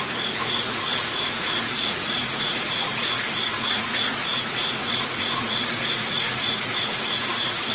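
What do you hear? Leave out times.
An insect chirping steadily: one high-pitched note repeated in an even, rapid pulse. It sits over a constant background hiss.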